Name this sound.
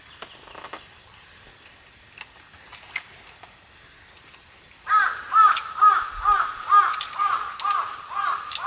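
bird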